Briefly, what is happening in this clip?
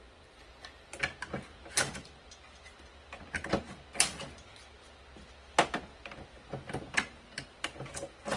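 Irregular plastic clicks and knocks from an inkjet printhead being handled and fitted into a printer.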